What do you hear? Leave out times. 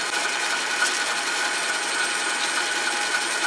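A steady high machine whine, like an electric motor or blower, with light scrapes and taps from sand being packed into moulding flasks. The whine changes pitch abruptly a few times.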